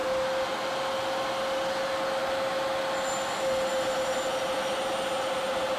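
DCA mini dustless table saw's motor running at full speed with a steady high whine, its 4-inch blade spinning as a short piece of wood is fed through against a stop block.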